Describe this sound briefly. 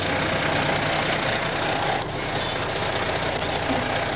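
Fire engine's diesel engine running close by as the truck moves off alongside, slowly fading as it goes.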